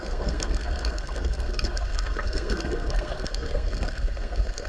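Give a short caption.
Muffled underwater water noise picked up by a submerged camera while snorkelling: a steady low rumble with gurgling and many scattered faint clicks.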